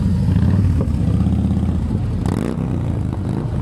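Several motorcycles riding past one after another at low speed, their engines running with a dense low pulsing.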